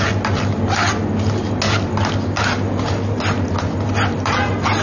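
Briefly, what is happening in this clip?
Metal ladle scraping and pressing soaked tamarind pulp against a stainless-steel mesh strainer, with frequent irregular scrapes and clinks of metal on metal. This is the pulp being rubbed through the sieve to extract the tamarind paste.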